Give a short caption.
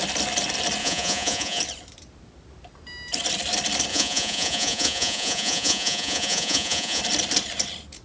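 Small electric drive motor of a 3D-printed RC car whirring through its plastic gears under throttle.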